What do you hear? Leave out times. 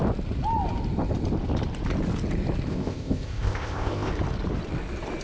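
Wind buffeting the microphone and knobby tyres rolling over a dirt singletrack on a Giant Trance 29er mountain bike, with steady knocks and rattles from the bike over bumps.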